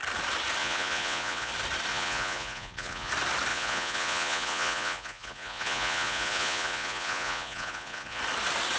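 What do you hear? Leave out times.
Skis scraping and chattering over rippled, crusty spring snow during a descent.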